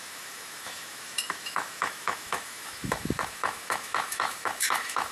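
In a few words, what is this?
tool tapping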